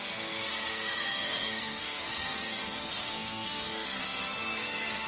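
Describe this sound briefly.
Makita 36-volt cordless track saw cutting through a thick hardwood board along its guide rail.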